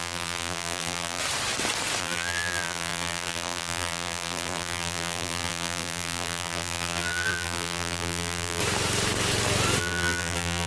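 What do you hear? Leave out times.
Steady rain falling on forest leaves, with many separate drops ticking.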